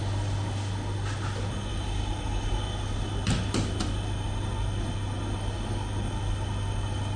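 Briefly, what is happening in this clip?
Steady low hum of bakery machinery.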